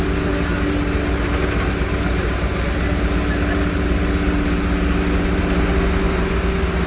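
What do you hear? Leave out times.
Heavy-haul truck diesel engines running with a steady low drone as an oversize-load convoy moves slowly past.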